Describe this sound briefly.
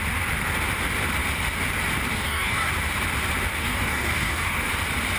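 Loud, steady rush of freefall wind blowing over a skydiver's helmet-camera microphone.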